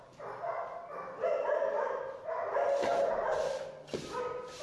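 Dogs whining and yipping in drawn-out calls. From about two and a half seconds in, a long-handled scraper scrapes the concrete floor in short repeated strokes, with a couple of sharp knocks.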